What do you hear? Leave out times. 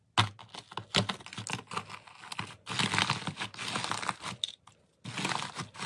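Dried crust of pink iceberg slime cracking and crunching as fingers break it into plates and crush them into the soft slime underneath.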